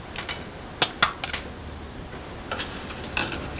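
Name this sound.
glass dishes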